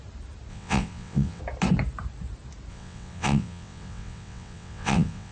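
Dell Precision 5540 laptop touchpad being pressed down, giving about five short sharp clicks at irregular intervals.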